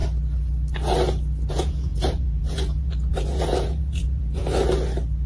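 A small plastic hairbrush pulled again and again through long curly wig hair: short scratchy swishing strokes, roughly two a second.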